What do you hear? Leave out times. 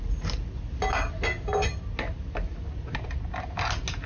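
Irregular clicks and light taps, with a few sharper knocks among them, from handling a dirt bike's front brake caliper and brake hose as they are fitted to the fork leg.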